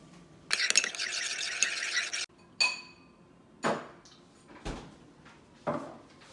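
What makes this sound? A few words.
spoon and bowl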